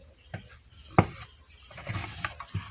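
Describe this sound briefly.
Handling noise: scattered light clicks and knocks as the wooden-framed coil box and its wiring are handled.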